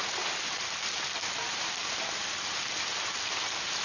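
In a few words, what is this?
rain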